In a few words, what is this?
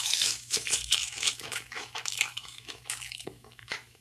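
chewing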